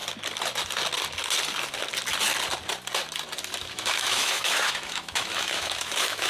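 Gift wrapping crinkling and rustling as a present is unwrapped by hand, in uneven crackles that are loudest around four seconds in.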